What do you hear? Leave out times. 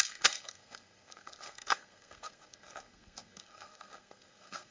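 Beagle biting and pawing a hanging plastic drinks bottle.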